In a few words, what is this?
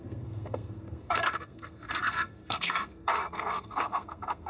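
pot mould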